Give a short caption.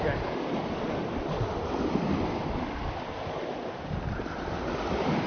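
Small waves breaking and surf washing over the shallows around the angler's legs, with wind buffeting the microphone.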